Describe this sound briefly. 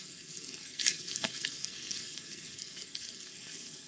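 Potato sticks sizzling in oil in a frying pan, while a metal spatula stirs them. The spatula knocks and scrapes on the pan in a few sharp clicks.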